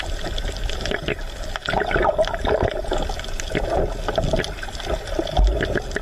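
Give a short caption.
Muffled underwater water noise picked up by a camera held below the surface: a continuous rushing and gurgling that surges unevenly as the diver swims.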